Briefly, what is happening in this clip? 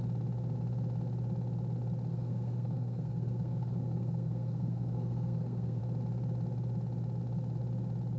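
A steady low mechanical drone that does not change in pitch or loudness.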